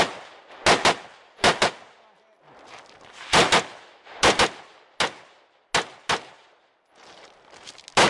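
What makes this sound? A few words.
rifle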